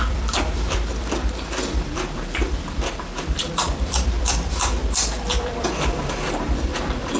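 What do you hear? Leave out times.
Close-miked eating of crisp raw cucumber and watermelon: irregular sharp, wet crunches and chewing mouth sounds.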